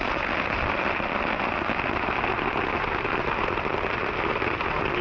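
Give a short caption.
Heavy rain pattering on a tarp, with a stream of runoff pouring off its edge and splashing onto wet leaf litter.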